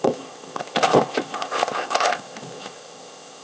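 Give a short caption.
A few short rustles and knocks of handling: plastic-bagged model airliner parts being picked up and moved about.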